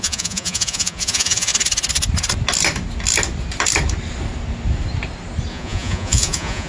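Kick-start lever of a Honda CRF250R worked by hand: a quick run of fine ratchet-like clicks, then a few separate sharp metal clicks as the lever is swung and folded.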